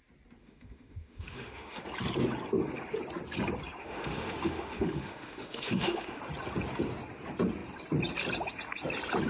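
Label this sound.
water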